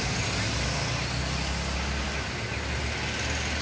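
City street traffic: motor vehicles running close by, a steady low engine rumble under a general traffic hiss.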